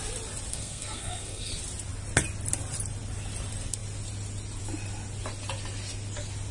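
Cooking sounds: a few light clinks of a utensil against a pan, about two and a half seconds in, over a faint steady hiss and a low hum.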